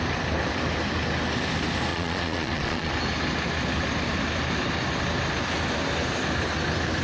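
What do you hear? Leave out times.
Steady vehicle noise.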